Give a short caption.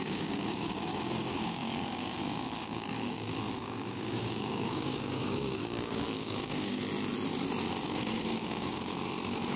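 A pack of dirt-oval racing go-karts running laps, their small engines buzzing together without a break, the sound swelling and fading several times as the pack sweeps past.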